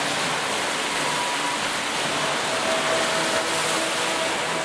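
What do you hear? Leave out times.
Ocean surf: small waves breaking and washing up on a sandy beach in a steady rush.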